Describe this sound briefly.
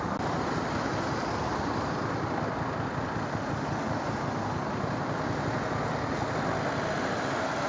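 Steady city street traffic noise: cars and vans running and moving past in slow, dense traffic.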